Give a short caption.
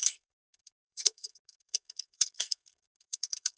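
Small hand screwdriver working the screws out of a plastic model car's screw-on chassis: a string of faint, irregular clicks and ticks of the driver tip and screws against the plastic.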